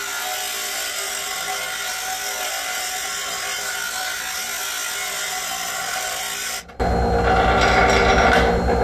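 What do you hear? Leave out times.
Bench grinder grinding the edge of a metal washer: a steady rasping hiss of metal against the abrasive wheel.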